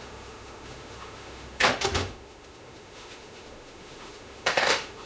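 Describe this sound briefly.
Kitchen handling at an open oven.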